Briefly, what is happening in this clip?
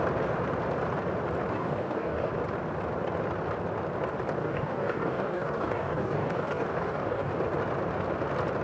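Heavy rain heard from inside a building.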